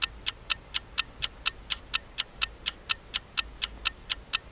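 Clock ticking fast and evenly, about five ticks a second, marking a ten-second countdown.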